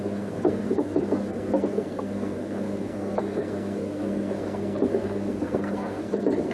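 Light clicks and taps from a spinning rod and reel being handled and reeled in, over a steady low hum that pulses faintly about twice a second.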